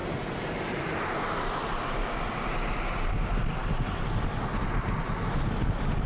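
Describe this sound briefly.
Road noise inside a moving car: a steady rumble of tyres and wind.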